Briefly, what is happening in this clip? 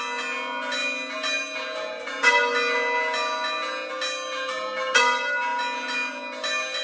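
A set of four hand-rung church bells ringing together, the largest tuned to A3.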